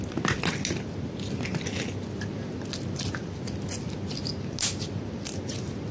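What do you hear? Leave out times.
Clear slime with small coloured cubes mixed in, squeezed and stretched by hand, giving irregular sticky clicks and pops over a faint hiss.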